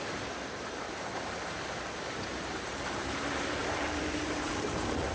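Jeep Gladiator Mojave on a dirt trail: a steady rushing noise of tyres and wind, with a faint engine hum coming in about halfway through.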